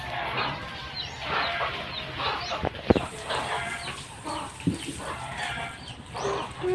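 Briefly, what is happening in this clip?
Domestic chickens clucking over and over.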